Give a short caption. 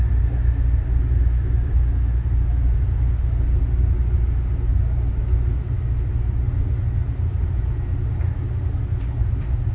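Interior running noise of a Yongin EverLine driverless light-rail car (Bombardier ART 200) under way between stations.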